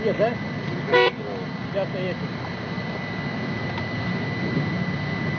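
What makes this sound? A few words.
voices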